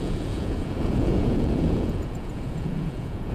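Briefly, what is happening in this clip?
Wind buffeting the camera microphone in flight on a tandem paraglider.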